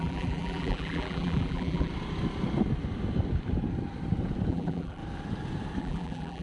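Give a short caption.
A vehicle engine running steadily.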